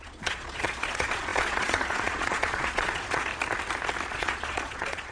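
A roomful of people applauding: dense, steady clapping that starts suddenly, holds for about five seconds and dies away near the end.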